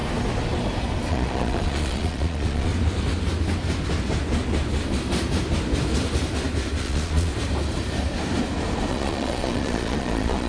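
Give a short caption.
Union Pacific mixed freight train's cars rolling past: a steady, loud rumble of steel wheels on rail with clicks as the wheels cross rail joints.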